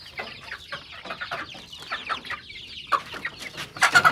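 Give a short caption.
Kampung chickens clucking in their pen, many short calls overlapping.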